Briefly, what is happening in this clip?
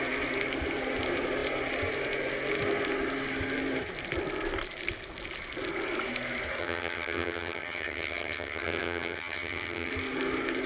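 Underwater water noise on a submerged camera's microphone: gurgling and rushing.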